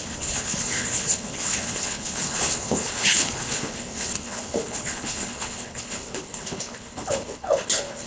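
Whippet puppies eating kibble from a metal bowl: many small clicks and clinks of mouths and food on the bowl, with a few brief puppy whimpers, the clearest a short falling one near the end.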